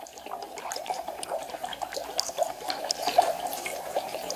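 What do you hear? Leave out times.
Underwater ambience heard through a submerged camera microphone.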